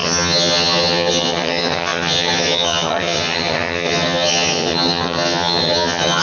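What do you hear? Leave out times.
Basketball game in a gym: the ball bouncing on the hardwood court amid players' footwork and voices calling out, echoing in the large hall.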